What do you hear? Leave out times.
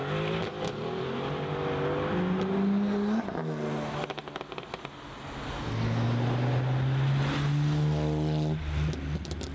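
Sports car engines accelerating hard one after another, each note rising through the revs and dropping back at every gear change.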